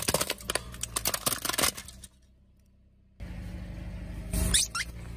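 A car tyre rolls over a hard plastic robot toy, which cracks and snaps rapidly for about two seconds over the low hum of the car's engine. After a short quiet break the engine hum returns, and a short squeak sounds as the tyre presses onto rubber squeeze toys.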